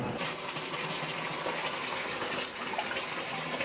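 Tap water running into a bathtub, starting suddenly about half a second in and then running steadily.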